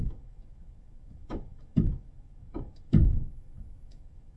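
Dry-erase marker writing on a whiteboard: a handful of short, faint scratches and taps as the letters are written, the strongest about three seconds in.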